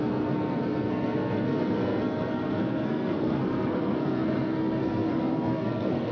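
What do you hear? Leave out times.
Lamborghini Huracán's V10 engine droning steadily in seventh gear as the car gains speed slowly past 300 km/h, heard inside the cabin under a constant rush of wind and road noise.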